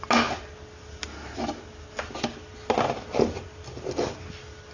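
Plastic handling sounds as the xTool F1 Ultra's touchscreen controller is pressed into a 3D-printed plastic holder to test the fit: a sharp click about a quarter second in, then a few small, faint clicks and rubs.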